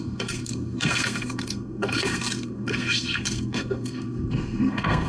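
Kitchen utensils and cookware clinking and knocking: a run of short, irregular clinks over a steady low hum, with one sharper knock about four and a half seconds in.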